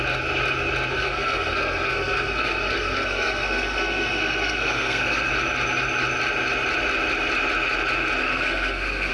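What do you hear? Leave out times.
Pulling tractor's engine running steadily at idle, heard close from the driver's seat as smoke rises from its single vertical stack.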